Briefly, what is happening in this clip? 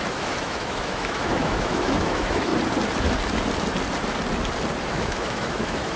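Steady rain falling, with low rolls of thunder.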